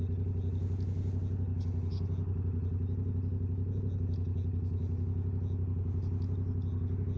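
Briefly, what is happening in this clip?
Yamaha R7 parallel-twin engine through a Toce full-system aftermarket exhaust, running at a steady speed and holding an even pitch, with no revving or gear changes.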